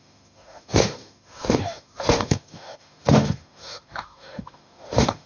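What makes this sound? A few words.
duck wings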